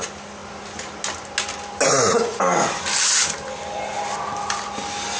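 A person coughs hard about one and a half seconds in, followed by a short hiss. A steady hum with a thin higher tone runs underneath, and a few light handling clicks come before the cough.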